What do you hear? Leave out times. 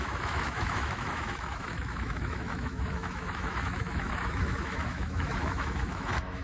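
Wind rushing over the camera microphone on a moving two-stroke KTM supermoto motorcycle, with the engine running underneath.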